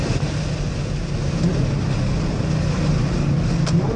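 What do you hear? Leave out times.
Nissan GT-R's twin-turbo 3.8-litre V6 heard from inside the cabin while driving, over loud, steady road and wind noise. The engine note rises in pitch several times as the car accelerates.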